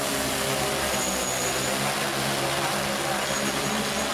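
Large electric multi-rotor crop-spraying drone in flight close by: its propellers give a loud, steady buzzing drone with several held tones.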